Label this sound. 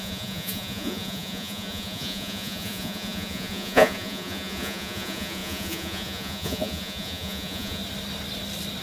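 cleaver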